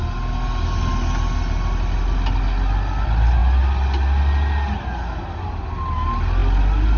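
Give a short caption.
Caterpillar wheel loader's diesel engine running hard and revving up and down as it digs into sand and raises its loaded bucket. A high whine rises and falls with the revs over the heavy low engine rumble.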